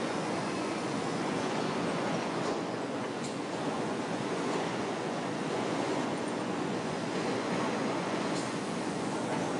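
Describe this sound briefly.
Loud, steady roar of foundry machinery, with a few sharp metallic clanks scattered through it.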